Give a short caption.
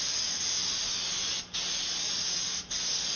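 Aerosol can of fast-drying gray primer spraying in a steady hiss.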